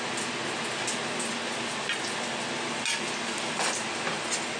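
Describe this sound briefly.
A metal ladle scraping and clinking a few times against a stainless saucepan and a ceramic plate as sauce is spooned out, over a steady kitchen hiss and hum.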